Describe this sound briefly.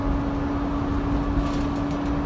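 On board a Volvo B7TL East Lancs Vyking double-decker bus: its engine and running gear under a steady, vacuum-cleaner-like "hoover" whine that rises slowly in pitch.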